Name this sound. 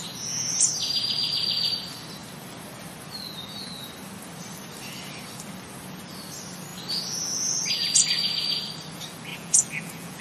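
bird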